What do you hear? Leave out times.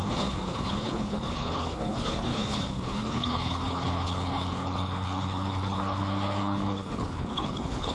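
2005 Pontiac Grand Prix's engine heard from inside the cabin, running hard under throttle, its pitch dropping away and climbing back up several times as the throttle is lifted and reapplied.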